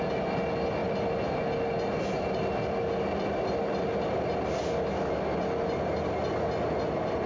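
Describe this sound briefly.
Diesel freight locomotives rolling past at close range, engines running with a loud, steady rumble.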